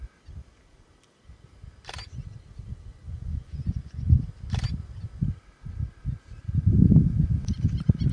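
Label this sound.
camera shutter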